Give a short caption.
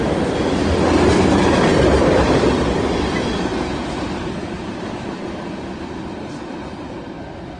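Freight train of tank cars rolling past at close range on the main line.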